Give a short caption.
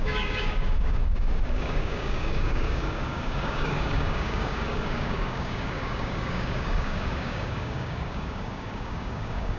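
City street traffic.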